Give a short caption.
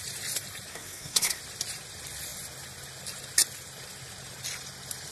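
Shallow muddy water splashing and trickling at the mouth of a clogged concrete culvert pipe, with frequent irregular small splashes and drips as hands pull debris out of the water.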